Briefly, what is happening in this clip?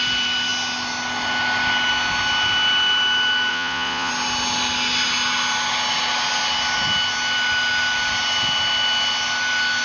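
Large radio-controlled MD900 scale model helicopter hovering: a steady high-pitched whine from its drivetrain over the even rush of the rotor blades.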